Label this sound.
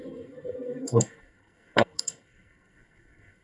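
computer mouse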